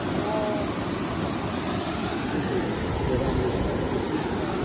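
Steady rushing noise of a large waterfall.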